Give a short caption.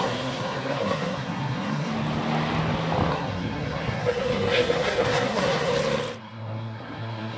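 Racing trucks' turbo-diesel engines running hard as the trucks race past on the circuit.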